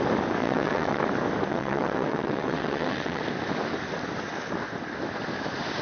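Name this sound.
waves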